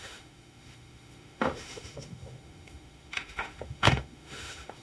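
Plastic toy swords pushed into the slits of a plastic pirate-barrel game, a handful of sharp separate clicks a second or so apart.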